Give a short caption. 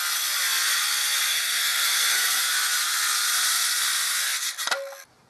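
Ryobi cordless circular saw cutting a 19 mm Tasmanian oak board: the blade runs steady and loud through the wood, with a high, hissing edge.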